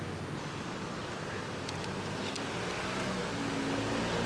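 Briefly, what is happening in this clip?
A car driving past.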